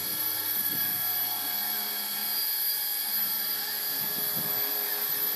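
CNC 3040 router cutting wood: the spindle whines steadily while the stepper motors whir, their pitch gliding up and down as the gantry traces a circle.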